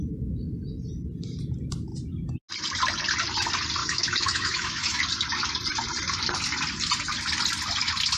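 Water rushing steadily from pool plumbing, starting suddenly after a brief cut about a third of the way in. Before it there is only a low rumble.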